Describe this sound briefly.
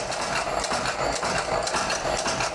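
Flywheel-driven mechanical power press running continuously, its ram knocking in a fast, even rhythm over the steady hum of its drive.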